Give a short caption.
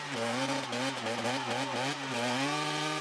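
KTM 250 SX two-stroke dirt bike engine revved hard during a rear-wheel burnout on pavement.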